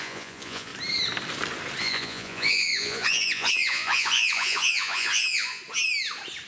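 Wild bonobos giving a rapid series of short, high-pitched calls that rise and fall in pitch. A few calls come at the start, then several a second from about two and a half seconds in.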